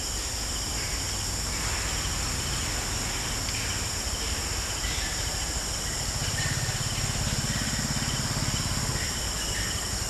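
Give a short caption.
Steady insect chorus, several high-pitched drones holding without a break.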